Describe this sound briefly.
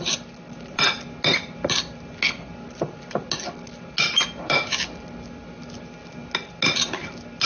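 Metal fork stirring a thick ricotta and shredded-cheese mixture in a porcelain bowl, clinking and scraping against the bowl. The sharp clinks come in irregular clusters with short pauses between them.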